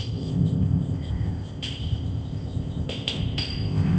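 Chalk writing on a blackboard: a few faint, short scratchy strokes, bunched together near the end.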